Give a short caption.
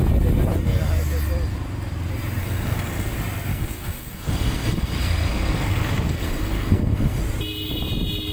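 Ride noise from a two-wheeler moving along a town street: a steady low engine and road rumble with wind on the microphone.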